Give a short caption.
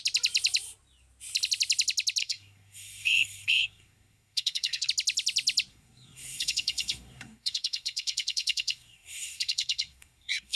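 Bar-winged prinia (ciblek) calling in rapid runs of sharp, high ticking notes.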